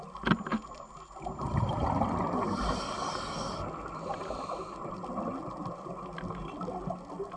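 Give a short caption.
Underwater ambience heard through a camera's waterproof housing.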